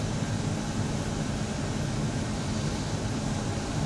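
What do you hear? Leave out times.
Steady low hum with a constant hiss over it, unchanging throughout.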